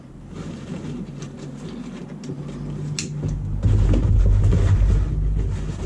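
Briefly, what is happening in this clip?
Nylon tactical waist pack and its webbing straps being handled and adjusted.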